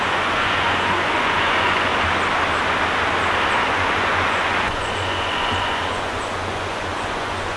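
Wind rushing through tall conifers, with a tree creaking loudly in long, drawn-out squeaks; a clear high creak comes about five seconds in and lasts about a second.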